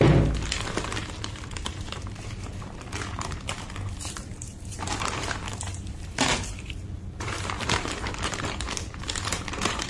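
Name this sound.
plastic packaging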